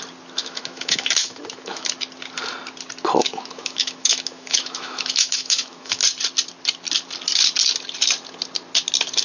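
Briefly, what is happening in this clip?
Irregular small plastic clicks, taps and rattles as the parts of an electroplated gold Tomica Drive Head transforming toy robot are handled, folded and snapped into their catches.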